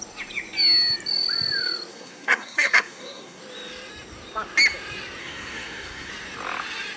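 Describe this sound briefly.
Wild animal calls, mostly birds, one after another: thin steady high whistles, quick runs of repeated notes, short glides and a few sharp clicks.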